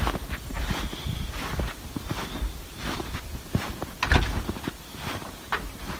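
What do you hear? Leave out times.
Footsteps in three or four inches of fresh snow: an irregular run of soft crunches and thuds.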